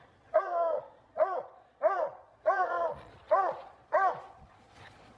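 Black and tan coonhound barking six times in a steady run, about one bark every three-quarters of a second, at a raccoon it is after; the barks stop near the end.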